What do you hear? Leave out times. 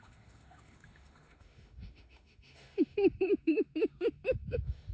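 Water trickling and running in a shallow stream.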